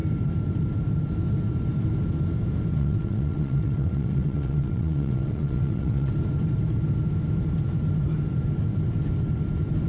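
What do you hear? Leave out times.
Steady cabin noise of a Boeing 777-200ER in flight on approach, heard from inside the cabin: a deep, even rush of jet engines and airflow, with a constant thin whine above it.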